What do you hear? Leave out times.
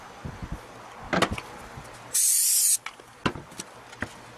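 Hands fitting a sanding belt onto a bench belt sander: scattered clicks, knocks and rustles of the belt and the sander's metal arm.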